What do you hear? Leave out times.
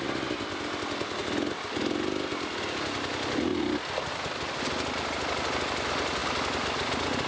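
Dirt bike engine revving up and down unevenly under load as the bike is worked up over rocks, over the rush of running creek water.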